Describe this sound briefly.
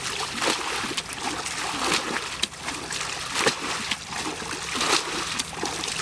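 Shallow muddy water splashing and sloshing as people wade through it and grope in it by hand, with many short splashes one after another.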